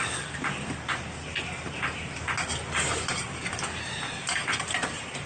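Eating at a table: irregular light clicks and taps of metal spoons against plates and bowls, with chewing.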